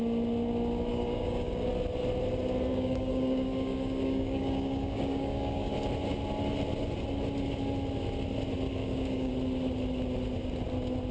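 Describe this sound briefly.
Honda S2000's four-cylinder engine through a Mugen exhaust, heard from inside the cabin, running hard at high revs on a track.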